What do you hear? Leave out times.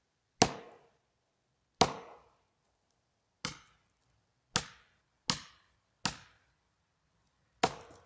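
Felling wedges being driven into the cut of a tree that leans back against the felling direction.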